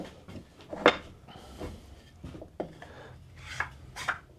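Oak mallet head and handle knocking and rubbing against each other and the workbench as the handle is slid through the head's mortise: a handful of light wooden knocks, the sharpest about a second in and a few more near the end, with scraping of wood on wood between.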